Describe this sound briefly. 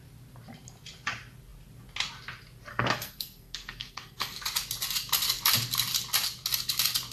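Precision screwdriver driving small M2 screws into a plastic housing: two spells of fast, fine clicking and scraping. A few single knocks from the parts being handled fall between them.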